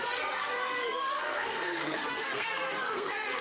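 Several people talking over one another at once, a continuous overlapping chatter of voices.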